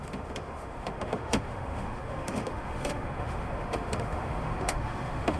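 Ratchet and Torx socket clicking lightly and irregularly as the bracket bolt is turned in by hand, over a steady low rumble.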